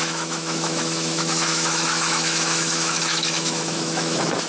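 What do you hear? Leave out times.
A pressure washer spraying a semi-truck's chassis: the hiss of the water jet over a steady engine hum.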